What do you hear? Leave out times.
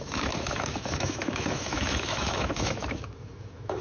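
Paper takeout bag and burger wrapper rustling and crinkling as hands dig through the bag and lift the food out, in several bursts with quieter gaps between.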